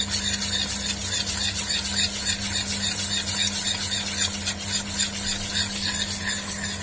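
Metal spoon stirring a thick lemon-and-cornflour sauce in a small stainless steel saucepan, with a steady low hum underneath.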